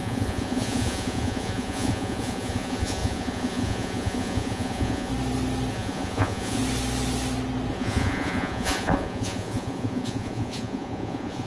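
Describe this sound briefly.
Steady low hum with a few short, sharp knocks on wood.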